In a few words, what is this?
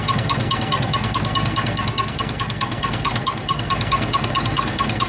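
car engine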